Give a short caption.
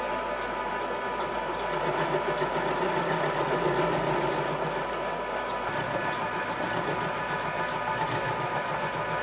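Milling machine running with an end mill cutting a flat into a metal cylinder block, a steady machining sound with a constant whine.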